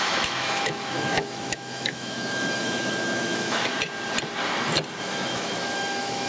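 Steel open-end spanners clink and scrape against a CNC router spindle's collet nut as the nut is tightened on a cutting bit, giving a handful of sharp metallic clicks and short rasps. A steady hum with several whining tones runs underneath.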